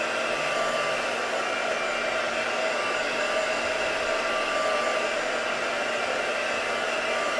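Craft heat tool blowing steadily, drying a freshly applied layer of distress oxide ink on the card background.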